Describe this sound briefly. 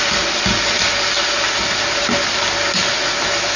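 Wooden spoon stirring frozen diced vegetables in a steel stockpot.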